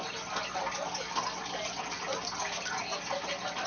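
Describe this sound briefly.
Clear plastic squishy packaging being handled: irregular small crinkles and rustles over a steady hiss.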